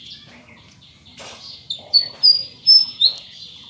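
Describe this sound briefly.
High-pitched chirping calls.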